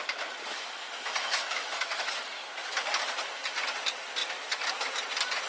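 Miniature ride-on park train rolling past, its wheels clicking and clattering over the rail joints in a rapid, irregular run of clicks.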